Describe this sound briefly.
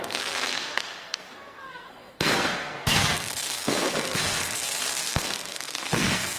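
Consumer fireworks going off in a dense run of bangs and crackles.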